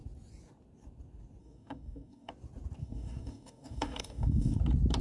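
Plastic air filter cover of an Echo backpack blower being pressed and rubbed into place by hand, with a few sharp clicks and rustling. A louder low rumble comes in near the end.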